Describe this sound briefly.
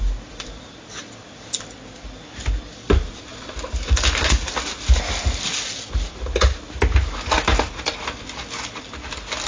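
Foil trading-card packs crinkling and tearing as they are ripped open and handled, with irregular crackles and a few dull knocks on the table.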